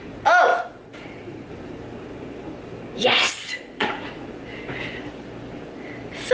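A woman's short wordless vocal exclamations, with a sharp click at the very start and a brief loud noisy burst about three seconds in.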